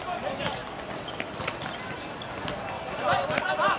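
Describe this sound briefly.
Football players shouting and calling to each other during play, with the ball being kicked and bouncing on the pitch from time to time.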